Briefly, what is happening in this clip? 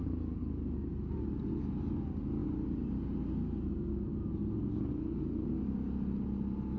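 Can-Am ATV engine running under way, its pitch rising and falling a little with the throttle.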